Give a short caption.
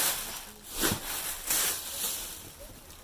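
Rustling and handling noise, with a few light knocks, as shopping items are put down and the next one is picked up.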